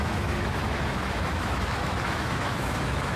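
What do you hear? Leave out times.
Steady city street traffic: a low rumble of vehicle engines with tyre noise from the road.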